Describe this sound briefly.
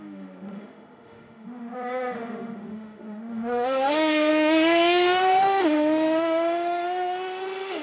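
Ferrari LaFerrari's V12 engine at full throttle on track.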